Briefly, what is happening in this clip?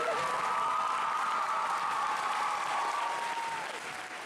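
Audience and performers applauding, with a few long cheering calls over the clapping.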